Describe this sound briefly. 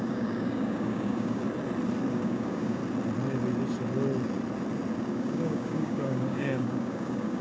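Handheld gas torch burning with a steady rushing hiss as its blue flame heats a steel knife blade for bending. Faint voices come in now and then.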